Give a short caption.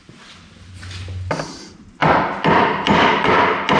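Hammer blows on steel, driving the clamp bolt out of a tractor's steering arm: a few single blows.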